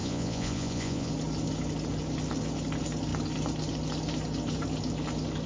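Food frying in a pan: a steady sizzle with many small crackles and pops, over a steady low hum.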